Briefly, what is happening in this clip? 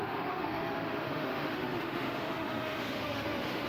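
A Beriev Be-200 amphibian's twin turbofan engines in a low flypast.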